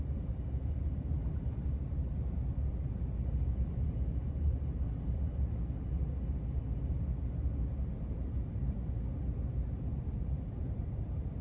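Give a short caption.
Heavy lorry loaded with about 27.5 tonnes of bricks rolling downhill: a steady low drone of engine and road noise that holds even throughout.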